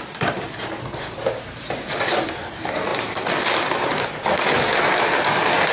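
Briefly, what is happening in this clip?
A cardboard box being opened by hand.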